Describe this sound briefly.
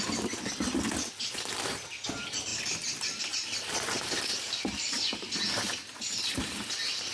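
Woven plastic sack and cardboard box rustling while bunches of green bananas are moved from the box into the sack.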